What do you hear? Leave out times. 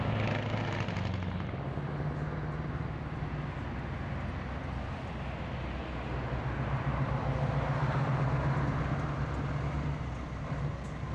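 Scania V8 diesel truck engines running as the trucks drive by, a steady low engine note that steps up and down in pitch several times.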